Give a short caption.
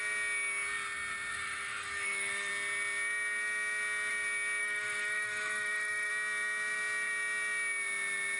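Lawn tractor engine with a tall upright exhaust stack, running fast and steady while the tractor drives over snow.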